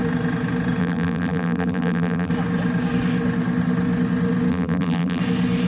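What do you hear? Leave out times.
Boat engine running at a steady drone, heard from on board, with a constant low hum and overtones.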